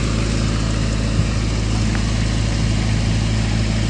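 Generator set engine running steadily at idle, a constant low hum with no change in speed.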